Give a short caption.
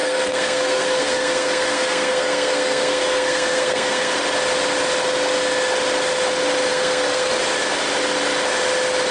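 Bambu Lab 3D printer running while it prints a first layer: a steady fan whir with a constant hum, and higher motor tones that switch on and off in short stretches as the print head moves across the bed.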